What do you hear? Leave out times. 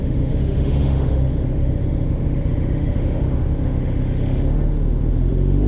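Kawasaki Z900's inline-four with a Jeskap full exhaust running at low speed in slow traffic.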